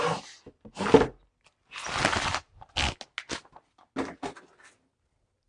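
Plastic bag crinkling and rustling in several loud bursts as a long antenna is slid out of it, followed by a few short clicks and knocks of handling.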